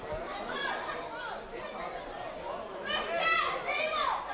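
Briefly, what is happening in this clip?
Children's voices shouting and calling out to one another in a series of high calls.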